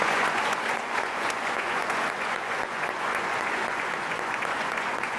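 Audience applauding, a dense patter of many hands clapping that starts to thin out near the end.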